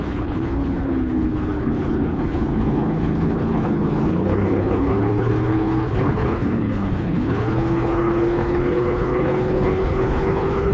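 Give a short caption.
Stadium Super Truck's V8 engine heard from inside the cab.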